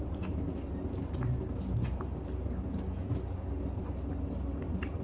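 Close-up eating sounds: a man chewing a mouthful of chicken and rice, with short wet mouth clicks scattered throughout and fingers squishing rice into curry. A steady low hum runs underneath.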